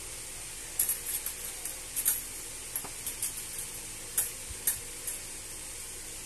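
A scattered run of light clicks and ticks lasting about four seconds, starting half a second in, from cats pawing at an open umbrella and moving around under it, over a steady background hiss.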